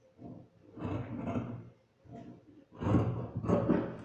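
Fabric scissors cutting through velvet and sequined fabric, with the cloth rustling as it is handled, in several rough bursts; the loudest come about a second in and from about three seconds in.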